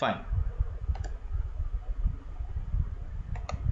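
Computer mouse clicking: two pairs of quick clicks, one about a second in and one near the end.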